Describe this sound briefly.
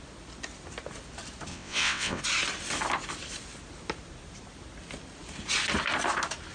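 Pages of a large paper picture book being turned and the book closed and handled.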